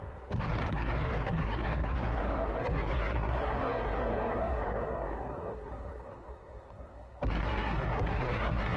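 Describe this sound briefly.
Battle sound on an old film soundtrack: a dense run of artillery and gunfire blasts, irregular and overlapping.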